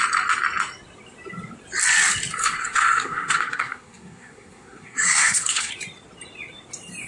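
A crow cawing, loud harsh calls twice a few seconds apart, with softer rasping sounds in between.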